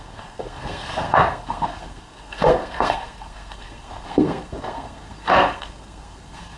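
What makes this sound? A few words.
firewood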